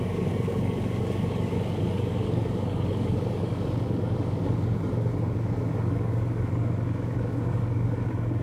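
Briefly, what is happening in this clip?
Snowblower engine running steadily while throwing snow.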